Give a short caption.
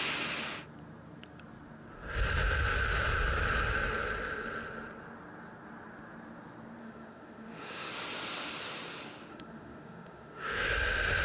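A woman's slow, deep breaths, in through the nose and out through the mouth: two full breaths, each long exhale louder than the inhale before it.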